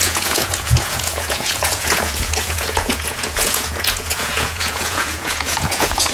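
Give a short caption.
Cotton de Tulear dog and puppies shifting about on sheets of newspaper: the paper rustles and crinkles.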